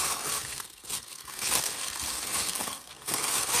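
White tissue paper crinkling and rustling as hands unwrap it from a trading-card pack. The rustle comes in uneven spells, with short lulls about a second in and again near three seconds.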